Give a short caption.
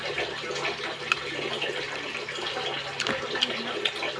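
Cooked crab shells being picked apart and eaten by hand: scattered small clicks and cracks over a steady watery hiss.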